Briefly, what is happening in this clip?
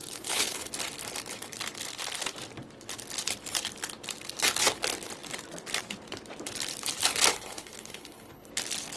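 Foil trading-card packs crinkling and cards rustling as they are handled and laid down on a pile, in short, irregular rustles.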